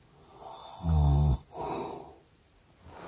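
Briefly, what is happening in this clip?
A man snoring in his sleep.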